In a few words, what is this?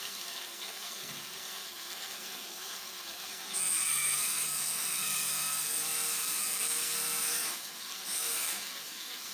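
toy excavator motor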